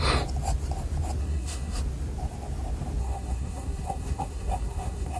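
Graphite pencil scratching faintly on drawing paper in light sketching strokes: one longer stroke a moment in, then short repeated strokes about three a second in the second half.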